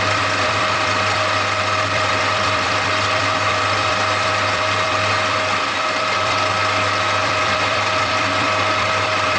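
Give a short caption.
Metal lathe running steadily with a constant hum and whine, taking a turning cut along a slender steel connecting rod held between the chuck and a tailstock centre.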